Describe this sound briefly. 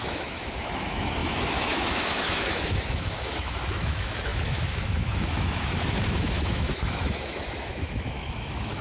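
Small lake waves washing on a beach, with wind rumbling on the microphone.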